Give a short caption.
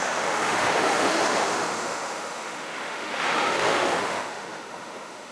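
Ocean waves.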